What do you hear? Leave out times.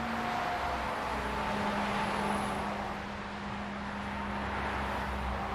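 Continuous motorway traffic: cars passing at speed, their tyre noise swelling and fading one after another.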